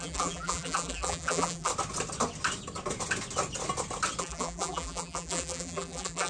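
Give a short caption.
Domestic chickens in a pen: a rapid, irregular ticking, like a chick pecking feed from a metal tray.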